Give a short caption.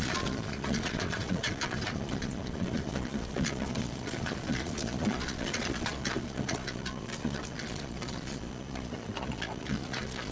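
Off-road SUV crawling slowly over a rocky trail, heard from inside the cab: a steady low engine hum with frequent knocks and rattles as the tyres and suspension go over rocks.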